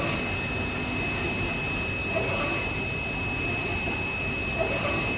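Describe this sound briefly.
UV flatbed inkjet printer running.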